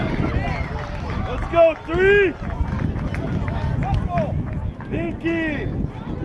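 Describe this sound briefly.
High voices calling out and shouting across a softball field.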